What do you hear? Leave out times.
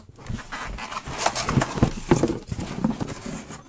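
Cardboard shipping cases being opened and handled: tearing and scraping of cardboard and tape, with irregular knocks and thunks as sealed hobby boxes are pulled out and stacked.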